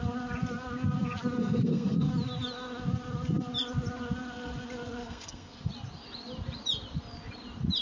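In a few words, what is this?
honeybee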